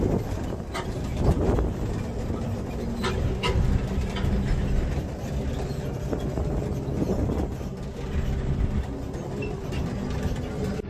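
Open-sided tour vehicle driving over a rough track: a steady low engine and road rumble with a few steady low tones, and scattered short knocks and rattles from the body.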